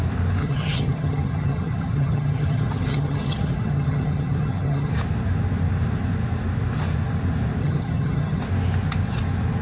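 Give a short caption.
Foil booster pack of Pokémon trading cards being torn open.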